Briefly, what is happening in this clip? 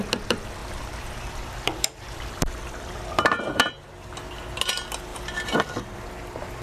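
Wooden spoon stirring thick chili in a cast iron Dutch oven, with quick regular ticks against the pot.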